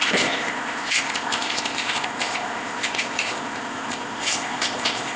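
Irregular light clicks and taps of a Walkera QR W100 mini quadcopter's plastic body and cover, handled by hand as the battery and wires are tucked in and the cover is closed.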